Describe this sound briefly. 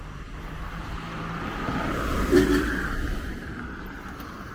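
A motor vehicle passing on the road.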